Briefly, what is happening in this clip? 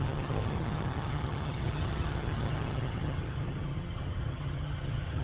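Honda Super Cub C125's single-cylinder four-stroke engine and exhaust running at riding speed, with wind and road noise.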